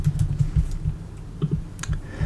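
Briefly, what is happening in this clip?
Computer keyboard typing: a short run of separate key clicks as a word is typed into a text box.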